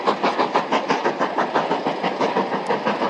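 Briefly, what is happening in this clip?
LMS Black 5 two-cylinder 4-6-0 steam locomotive working hard on a climb: a fast, steady, unbroken beat of exhaust chuffs with rail noise from the train.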